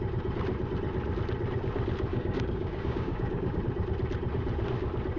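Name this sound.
boat engine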